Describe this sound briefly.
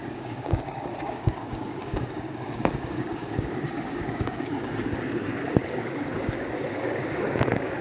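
Shallow creek water running over flat rock ledges and small riffles.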